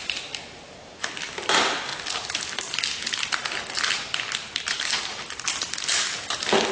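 Crinkling and crackling of a foil vacuum-pack bag being torn open and peeled by hand, irregular and close, with a brief lull about a second in.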